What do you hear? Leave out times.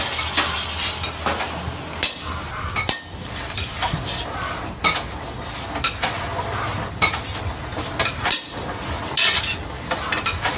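Blacksmith's hand hammer striking a hot steel knife blade, cut from a tractor disc plough, on an anvil.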